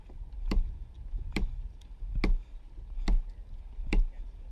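Axe chopping into the limb of a fallen ponderosa pine: five sharp strikes at an even pace of a little more than one a second.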